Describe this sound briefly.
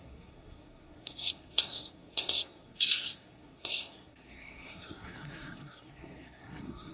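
A cooking utensil scraping and clinking against a pan while octopus pieces are stir-fried in sauce.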